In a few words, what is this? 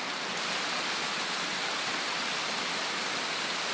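stream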